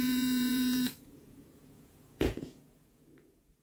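Colgate electric toothbrush motor buzzing steadily, cutting off about a second in. About a second later there is a single sharp click or knock.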